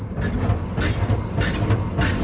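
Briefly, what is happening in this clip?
Automatic bread-slicing machine cutting a loaf.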